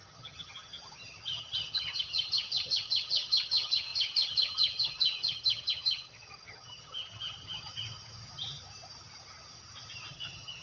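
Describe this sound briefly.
Birds calling softly.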